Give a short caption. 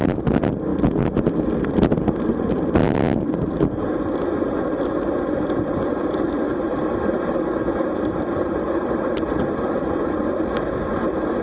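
Steady road noise from a camera riding along on a road bike: a constant droning hum over rumble.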